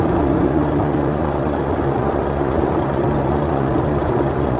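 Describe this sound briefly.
Heavy diesel engines of a container forklift and truck running steadily, the engine note shifting a little.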